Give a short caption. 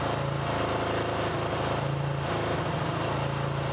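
Honda CRF450's single-cylinder four-stroke engine being kick-started.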